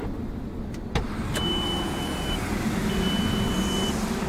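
Turbocharged VW Golf 4 R32 engine idling steadily, heard from inside the cabin. A sharp click comes about a second in, as the driver's door is opened. Then a high warning beep sounds three times, each beep about a second long, the last starting near the end.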